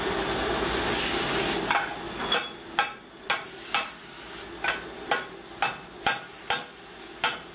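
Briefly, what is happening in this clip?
Hammer blows on sheet steel as a timbal cowbell body is bent and shaped on a steel bench.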